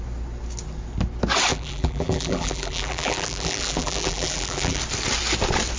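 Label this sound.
wrapper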